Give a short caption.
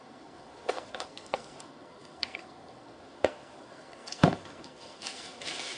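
A spoon scooping sugar from a plastic sugar canister and sprinkling it over bread in a foil pan, heard as scattered sharp clicks and scrapes.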